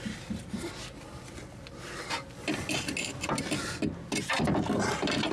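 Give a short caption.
Irregular metal knocks, clunks and scraping as a front suspension strut with its coil spring is worked up into the wheel arch under the upper control arm and fitted into place.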